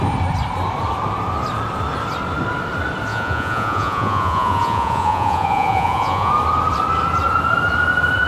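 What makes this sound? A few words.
siren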